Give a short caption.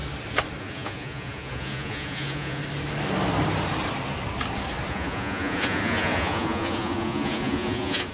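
Road traffic going by.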